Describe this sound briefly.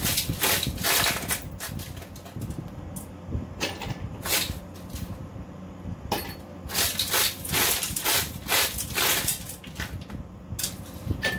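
Ice cubes being cracked loose from a plastic ice cube tray and clinking, in two runs of rapid clicks, with a few scattered knocks of dishes being handled before them.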